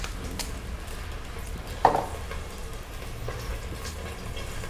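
Mustard seeds sizzling faintly in hot oil, with scattered small crackles as they start to heat for tempering. One sharper knock stands out about two seconds in.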